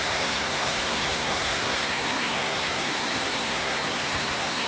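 Small waterfall cascading over rock: a steady rush of falling water.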